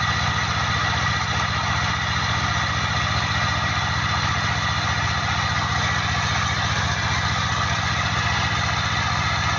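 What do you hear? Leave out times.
Engine of a trailer-mounted portable sawmill running steadily.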